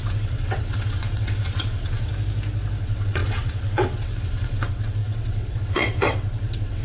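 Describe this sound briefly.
Omelette with minced meat sizzling in a non-stick frying pan while two wooden spatulas scrape and push it around the pan, over a steady low hum.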